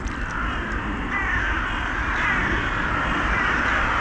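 A distant flock of waterbirds calling together, a dense chorus of many overlapping calls that grows a little louder, over a steady low rumble.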